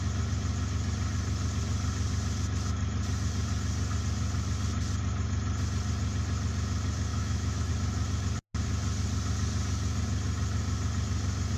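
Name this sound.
air compressor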